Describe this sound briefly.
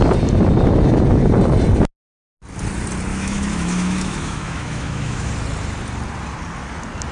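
Road traffic on a divided highway: engines and tyres of passing vehicles, including a jeepney and a bus.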